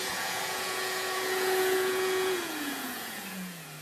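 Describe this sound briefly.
Vacuum cleaner running with a steady whine, supplying the suction that drives a Lego two-cylinder vacuum engine.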